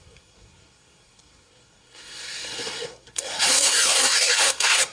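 Cordless drill-driver (screwdriver) driving self-tapping screws into the wooden eave board to fix a gutter bracket. There is a first run of about a second, then a louder run of nearly two seconds in which the motor pitch wavers and sags under load, and a brief last burst near the end.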